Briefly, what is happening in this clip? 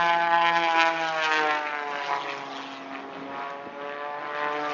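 Aerobatic race plane's propeller engine running at full power.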